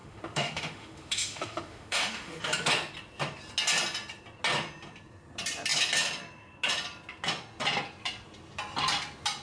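Glass cookware lids clinking and knocking against a chrome wire lid-and-pot organizer rack as they are slotted in and moved around, a run of irregular clatters.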